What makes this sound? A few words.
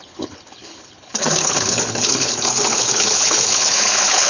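pouring water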